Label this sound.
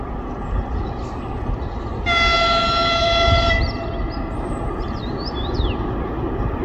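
train horn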